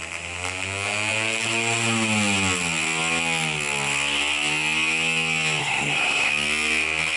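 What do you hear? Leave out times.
Handheld electric drill boring a hole into a bamboo tube.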